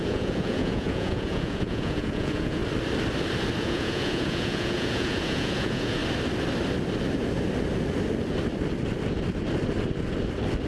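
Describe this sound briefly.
Race car engine running hard at speed, with heavy wind noise on the microphone; the engine pitch rises and falls as the car accelerates and slows through the corners.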